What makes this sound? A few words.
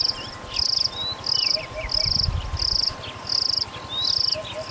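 insect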